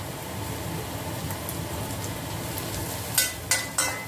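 Chopped garlic and shallots sizzling in hot oil in a stainless steel wok. About three and a half seconds in, the metal ladle scrapes and knocks against the wok three times, and the wok rings briefly.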